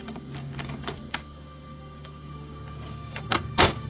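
Benelli TnT 135's single-cylinder engine running at idle on its test start after a valve adjustment, a steady low hum that turns rougher and more pulsing about two and a half seconds in. Sharp clicks sound about three and three and a half seconds in.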